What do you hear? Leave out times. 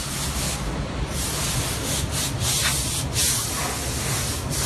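Paint spray gun hissing almost continuously, with a few brief breaks in the hiss, over a steady low hum.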